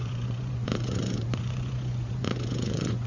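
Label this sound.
cat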